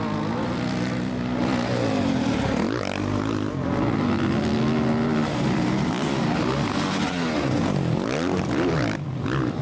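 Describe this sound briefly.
Several motocross bikes racing past one after another, their engines revving hard and dropping off again as each rider goes over a jump, so the pitch rises and falls over and over with engines overlapping.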